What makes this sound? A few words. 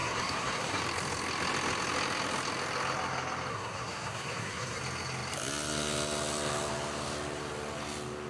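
truck engine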